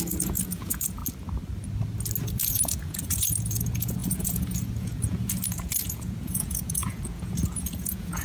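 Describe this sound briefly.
Siberian husky nosing and digging through snow for a snowball.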